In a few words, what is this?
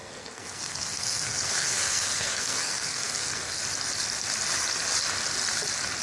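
frying meat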